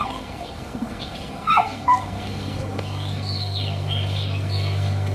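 A small dog whimpering while its maggot-infested eye is handled. It gives two short, sharp yelps about two seconds in, then thin, high whines; a low steady hum comes in partway through.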